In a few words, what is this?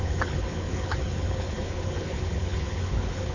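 truck engine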